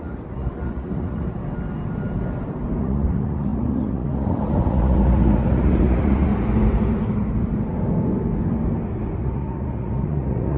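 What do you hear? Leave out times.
Freight train rolling by on a far track.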